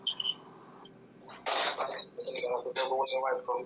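A person's voice coming through a video-call connection, unclear words, starting a little under one and a half seconds in after a near-quiet stretch.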